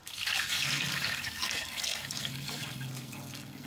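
A stream of milky liquid is poured from an aluminium pot into a clay pot, splashing and trickling steadily. It starts suddenly about a quarter second in.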